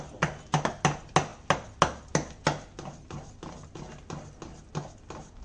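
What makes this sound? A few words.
batter beating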